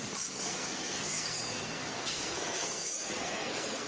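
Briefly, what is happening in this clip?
Double-stack intermodal container train rolling past at close range: steel wheels clattering steadily over the rails, with a high-pitched wheel squeal that comes and goes.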